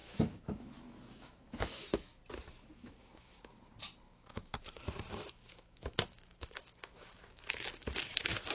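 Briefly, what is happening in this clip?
Plastic shrink wrap being torn off a sealed trading-card box and crumpled by hand.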